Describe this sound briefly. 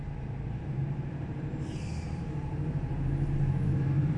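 Mercedes-Benz O530 Citaro Facelift city bus heard on board while driving: the engine and drivetrain run with a low rumble that gets louder in two stages as the bus picks up speed.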